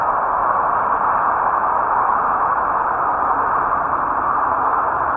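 A steady, even hiss that holds at one level throughout, with nothing else standing out.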